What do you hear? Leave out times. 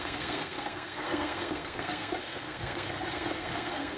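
Mud eruption jetting a tall column of mud and water into the air, making a steady rushing hiss.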